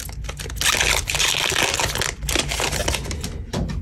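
A Panini Prizm football card pack's wrapper being torn open and crinkled by hand: a crackling rustle with sharp clicks, dying away near the end.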